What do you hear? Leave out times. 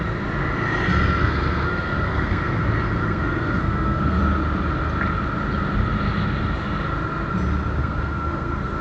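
Motor scooter running at a steady cruise, with a steady high whine and uneven low wind buffeting on the microphone.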